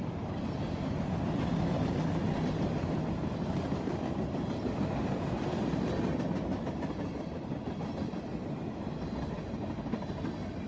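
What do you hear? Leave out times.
A long freight train of tank cars, covered hoppers and boxcars rolling steadily past close by, its wheels giving a loud, continuous rumble on the rails.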